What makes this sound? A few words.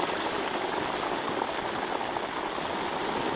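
deep fryer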